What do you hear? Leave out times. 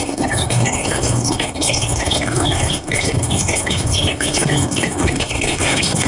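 Aquarium water trickling and dripping steadily, over a faint low hum.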